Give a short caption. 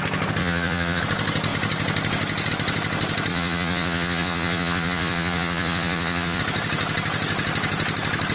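A 25 HP diesel engine running steadily with a rapid knocking beat as it drives a tubewell's belt-driven water pump. Water rushing from the delivery pipe joins in during the later part.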